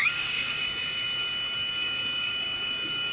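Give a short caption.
Small lathe spinning a reel motor's copper commutator.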